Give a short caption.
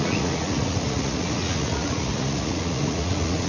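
Passenger train running along the track, heard from aboard: a steady rumble and rattle of the carriage and wheels on the rails.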